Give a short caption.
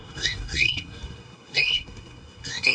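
A bird calling again and again.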